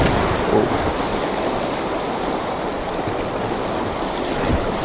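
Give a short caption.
Shallow river rapids rushing around a kayak, a steady noise of fast water over rocks.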